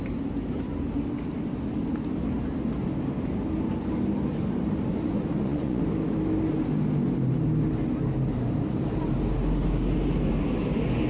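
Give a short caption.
Busy street ambience: a low, steady, engine-like rumble that grows gradually louder, with people's voices in the crowd.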